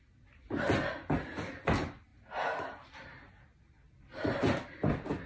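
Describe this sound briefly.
A person doing burpees on an exercise mat: heavy breathing in repeated hard breaths, with thuds as the feet and hands land.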